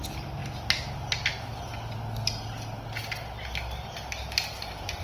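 Hard plastic parts of a transforming helicopter-robot toy clicking and snapping as they are folded and turned by hand: a scattered series of small clicks over a low steady hum.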